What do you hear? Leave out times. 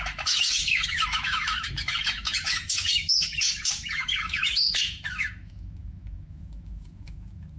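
Budgerigars chattering, with fast, overlapping chirps and warbles.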